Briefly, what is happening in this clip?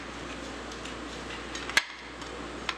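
Hand mixing cut samosa-sheet strips with cornflour on a ceramic plate.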